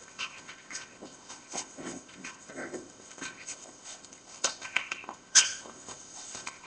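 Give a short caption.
Cavachon puppies playing: short, scattered puppy vocal sounds and scuffling.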